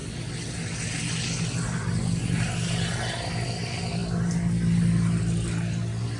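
A motor engine humming steadily, swelling to its loudest about four and a half seconds in and easing off a little near the end.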